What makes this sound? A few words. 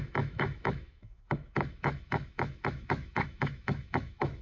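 hammer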